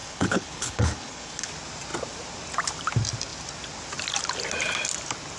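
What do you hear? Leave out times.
Knocks and thumps against a kayak as the angler handles the rod and boat while fighting a snagged fish.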